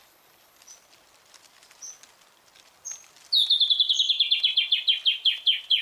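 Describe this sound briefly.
A rainforest bird singing.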